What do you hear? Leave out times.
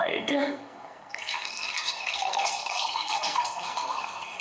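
White wine being poured from a glass bottle into a wine glass, liquid splashing and trickling into the glass.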